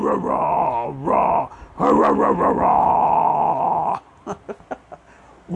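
A man growling in a deep, raspy voice, imitating a Godzilla roar: two long growls, then a pause with a few faint clicks, and another growl starting near the end.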